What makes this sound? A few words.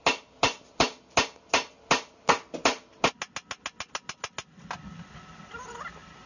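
hammer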